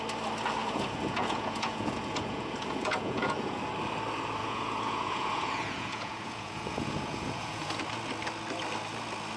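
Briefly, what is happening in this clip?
Mini excavator's engine running steadily as the machine digs.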